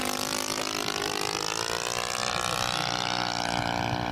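Combustion engine of a 1:6-scale radio-controlled Arado 196 model in flight, its pitch dipping, then rising and falling again as the plane passes, growing fainter near the end.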